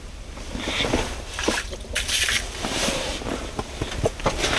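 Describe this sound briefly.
A fish being hand-lined up through an ice hole and landed on the ice.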